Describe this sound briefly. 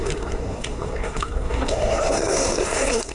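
Close crunching and cracking of a whole prawn's shell as it is pulled apart with the fingers and bitten, many sharp clicks.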